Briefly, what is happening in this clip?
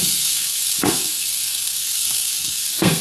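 Wooden rolling pin knocking and rolling on a granite counter as flour-tortilla dough is rolled out, about a dozen irregular knocks. Under it, a steady sizzle from potatoes and sausages frying in a pan.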